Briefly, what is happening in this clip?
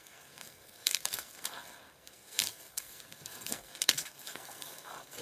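Dry grass and brittle stalks rustling, crackling and snapping as they are pulled up and torn away by hand, in an irregular string of sharp cracks and rustles.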